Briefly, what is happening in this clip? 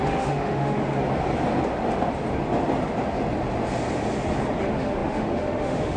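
Stockholm Metro C15 train running at speed, heard inside the passenger car: a steady rumble of wheels on rail with a few faint clicks.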